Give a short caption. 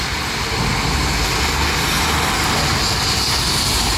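Steady hiss of light rain with the low rumble of traffic on a wet road.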